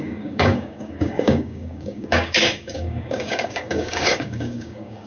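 Scattered light clicks and knocks of kitchen items being handled on the counter, about half a dozen irregular taps.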